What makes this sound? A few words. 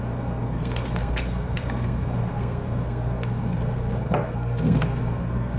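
plastic bag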